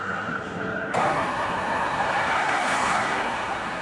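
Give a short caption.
Fire truck sirens wailing, the pitch sweeping up and down in long glides.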